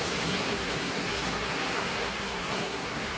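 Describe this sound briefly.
Water running from the spout of an automatic ramen cooker into a paper bowl of dry instant noodles: a steady hiss.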